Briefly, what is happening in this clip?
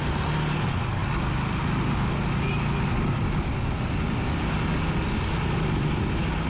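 Rusi 250 motorbike engine running steadily at cruising speed, with a steady rush of wind and road noise.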